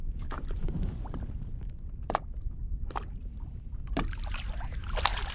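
A hooked bass splashing and thrashing at the water's surface beside the boat, with the splashing heaviest in the last second or so. A steady low rumble runs underneath.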